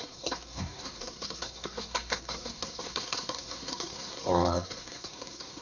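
A whisk beating a vinaigrette in a bowl as olive oil is drizzled in to emulsify it, making a quick, steady run of clicks against the bowl.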